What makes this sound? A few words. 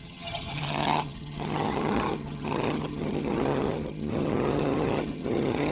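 car engine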